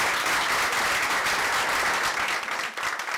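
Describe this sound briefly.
Audience applauding loudly.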